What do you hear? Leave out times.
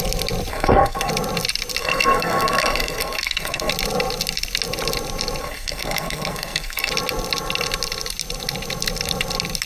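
Underwater sound picked up by a diver's camera in its waterproof housing.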